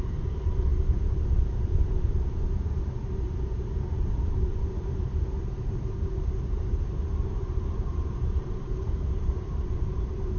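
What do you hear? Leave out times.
Cabin running noise of a Seibu 001 series Laview electric limited express train at speed: a steady low rumble of the wheels on the track, with a steady hum above it.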